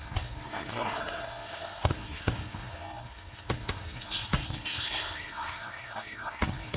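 Aerial firework shells bursting with sharp bangs, about nine in quick succession, some in pairs. An alarm wails up and down several times a second behind them, plainly from about halfway.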